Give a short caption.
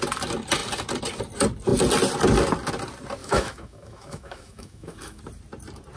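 Scissors snipping and small plastic doll-accessory packaging being handled: irregular small clicks and taps.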